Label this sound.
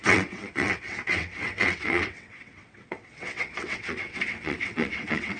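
bread knife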